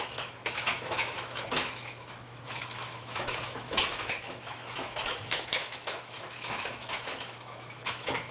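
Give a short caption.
Metal chain of a ball-bearing swivel nunchaku jingling and clicking in quick irregular bursts as it is swung through passes and rolls, its bearings freshly cleaned and re-lubricated.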